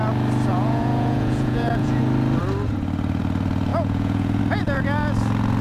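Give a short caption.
2005 Harley-Davidson CVO Fat Boy's V-twin engine running under way, heard from the rider's seat.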